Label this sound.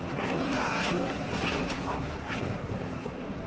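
handling noise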